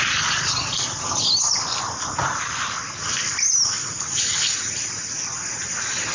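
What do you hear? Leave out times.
Insects buzzing in a steady high drone.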